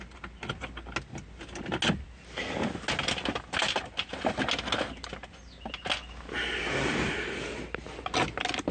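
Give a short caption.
Ratchet with an extension and 7 mm socket clicking in short runs as a screw is backed out of plastic dash trim.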